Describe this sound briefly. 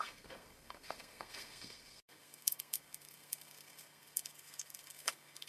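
Small screwdriver driving tiny screws into a plastic power bank case: faint, irregular clicks and ticks of the screwdriver tip and the case being handled.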